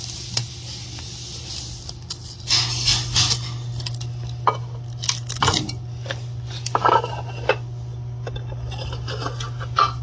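Handling noises from a clear plastic ant container and metal tweezers: scattered small clicks and taps with brief plastic rustles, over a faint steady hum. A sharp click a couple of seconds before the end is the loudest sound.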